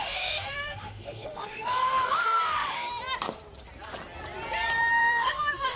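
High voices yelling and chanting on a softball field, with one sharp crack of a bat hitting the softball about three seconds in. A long held shout follows near the end as the ball is put in play.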